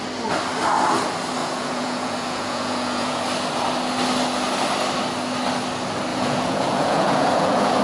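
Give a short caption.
High-pressure water jet from a car wash spray wand hissing as it blasts the car's bodywork, over the steady hum of the wash pump.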